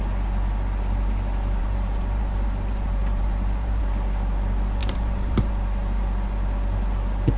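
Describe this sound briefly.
A steady low hum.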